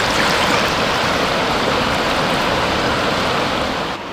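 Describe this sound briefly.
Rushing river water, a steady hiss.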